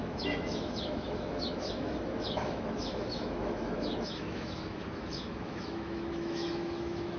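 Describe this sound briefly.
Small birds chirping over and over against a steady background noise.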